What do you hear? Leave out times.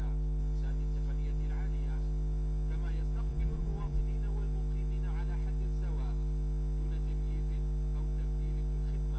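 Steady low electrical mains hum with a stack of overtones, unchanging throughout.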